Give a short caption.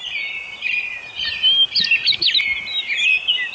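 Many small birds chirping and chattering together, their calls overlapping without pause. Two brief low rumbles come up under them.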